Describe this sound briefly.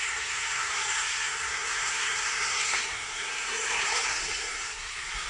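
EMAX Hawk 5 racing quadcopter flying close by on a 3S battery: the steady whine of its brushless motors and propellers, wavering in pitch as the throttle changes, a clean sound.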